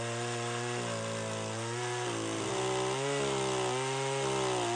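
Oleo-Mac pole pruner's two-stroke petrol engine running at cutting speed as its chain saws through a tree branch. The engine note wavers a little as the chain bites into the wood and gets slightly louder about three seconds in.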